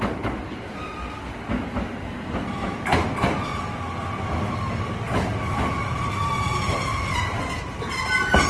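JR 209-series electric commuter train pulling into a station, its wheels knocking over rail joints every second or two. In the second half its brakes squeal in several steady high tones as it slows.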